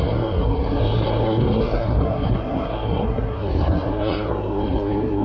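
DLE 55RA single-cylinder two-stroke gas engine and propeller of a 1/5-scale RC P-51D Mustang running in flight, a steady distant drone overhead.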